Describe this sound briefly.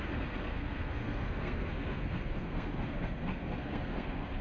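Freight cars of a passing train rolling by close: steady, loud noise of steel wheels on rail.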